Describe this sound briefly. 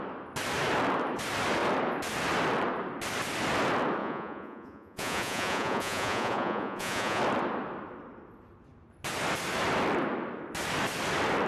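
A competitor's gun firing at a 3-Gun stage: about twenty gunshots, singly and in quick pairs at uneven intervals. Each shot trails a long echo off the walls of the indoor range.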